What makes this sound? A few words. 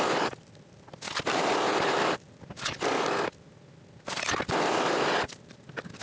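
spray can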